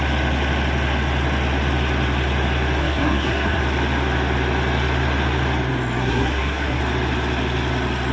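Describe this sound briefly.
Caterpillar D6G crawler bulldozer's diesel engine running steadily as it pushes wet soil with its blade, a deep low hum over an even mechanical noise.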